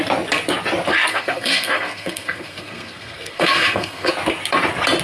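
Spatula scraping and knocking against a pan while stirring a thick onion-tomato masala with ginger-garlic paste as it sautés. The strokes come irregularly, several a second, with a louder burst about three and a half seconds in.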